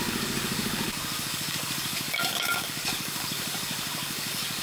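A steady low hum throughout. About two and a half seconds in, a short burst of sharp crackles and snaps comes from a small wood cooking fire as sticks are pushed into it.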